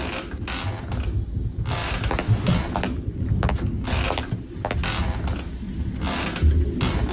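Irregular mechanical clicking and short rasping creaks, like a ratchet being worked, over a low rumble.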